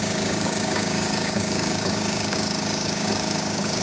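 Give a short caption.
An engine running steadily at one constant speed, with a fast, even beat.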